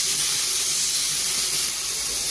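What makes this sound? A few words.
sizzling food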